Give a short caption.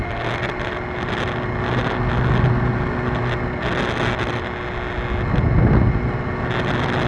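Electric RC airplane's motor and propeller running steadily in flight, heard from the camera on board with a constant tone over wind rushing across the microphone.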